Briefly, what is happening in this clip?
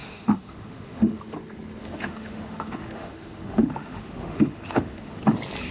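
Pedal-drive fishing kayak under way on calm water: a faint steady hum with water noise along the hull, broken by scattered short knocks and creaks from the hull and gear.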